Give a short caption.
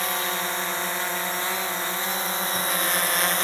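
Quadcopter camera drone's four motors and propellers buzzing steadily with several pitched tones as it lifts off and hovers.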